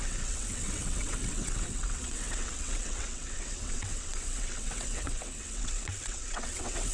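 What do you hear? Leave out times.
Mountain bike descending a dirt trail: a steady rush of wind on the handlebar camera's microphone over the rumble of the tyres, with frequent small clicks and rattles from the bike over the bumps.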